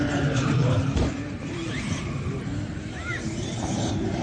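Radio-controlled car driving with a faint steady motor whine, and a single sharp knock about a second in.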